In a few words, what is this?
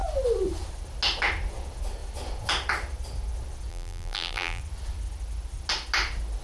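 puppy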